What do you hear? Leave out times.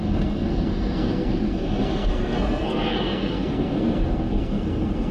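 Vehicle engine and road noise heard from inside the cab while driving slowly, a steady low rumble.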